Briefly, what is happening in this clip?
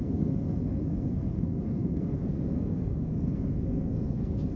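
Jet engines of an Airbus airliner at takeoff thrust during the takeoff roll, heard from inside the cabin: a loud, steady rumble.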